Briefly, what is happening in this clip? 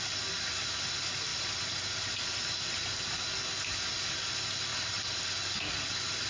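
Zucchini fritters sizzling steadily in hot frying oil.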